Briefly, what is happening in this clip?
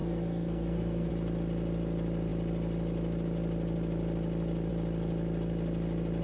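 The gasoline pony engine of a 1942 Caterpillar D2 running steadily at a constant speed.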